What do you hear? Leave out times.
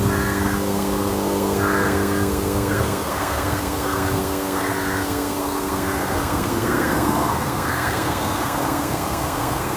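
Crows cawing over and over, many short harsh calls.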